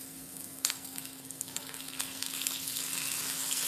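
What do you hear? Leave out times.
Sliced onion, green chilli and capsicum sizzling in hot oil in a non-stick frying pan.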